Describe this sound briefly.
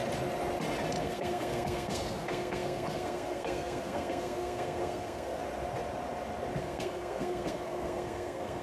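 Moving express train's wheels knocking irregularly over rail joints and points, over a steady rumble with a constant droning whine, heard from a coach doorway.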